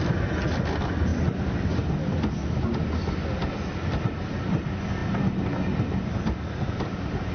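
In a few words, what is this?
steam locomotive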